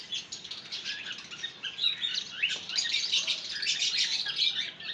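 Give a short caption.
A flock of small aviary finches chirping and twittering continuously, swelling into louder waves of chatter several times.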